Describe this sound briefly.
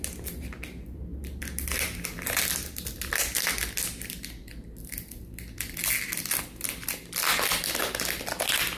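Pokémon TCG booster pack's foil wrapper crinkling and crackling as it is handled and opened, in irregular bursts with a couple of quieter pauses.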